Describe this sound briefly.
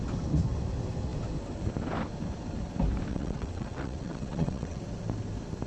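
Asa Kaigan Railway DMV, a dual-mode road/rail minibus, running on rails, heard from inside the cabin.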